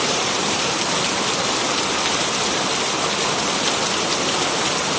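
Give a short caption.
Steady rain falling: an even hiss with scattered faint ticks of individual drops.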